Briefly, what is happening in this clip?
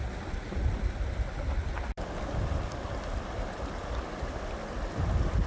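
Shallow mountain stream running over stones: a steady rushing of water with a low rumble beneath.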